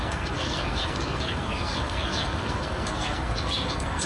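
Songbirds chirping: many short, quick chirps over a faint steady background hiss.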